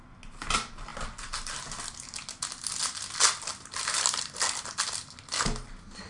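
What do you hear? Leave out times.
Hockey card packs and boxes being torn open by hand, with the wrapper crinkling and cards shuffled and handled: an irregular run of short tearing and crackling noises, louder in a few spells.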